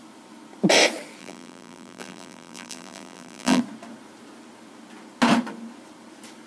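Three loud thumps, about a second, nearly four seconds and five and a half seconds in, each dying away quickly, with a few faint clicks between them.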